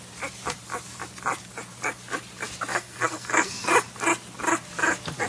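A 19-day-old puppy eating gruel from a bowl: quick, wet smacking and slurping sounds, about four a second, uneven in loudness.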